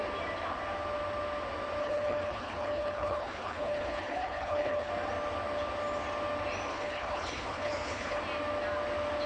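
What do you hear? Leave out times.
FS Class E.464 electric locomotive hauling double-deck coaches slowly into a station. A steady electric whine is held over the low rumble of the train.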